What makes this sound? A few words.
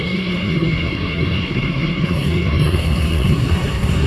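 train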